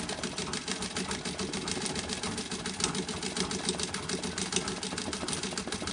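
Vintage treadle straight-stitch sewing machine running steadily, stitching through hooped fabric in free-motion embroidery: a fast, even clatter of stitches.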